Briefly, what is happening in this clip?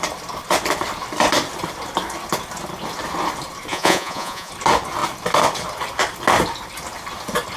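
Cardboard shipping box being opened by hand: packing tape torn and scraped off the box, with about ten sharp ripping and scraping bursts at irregular intervals.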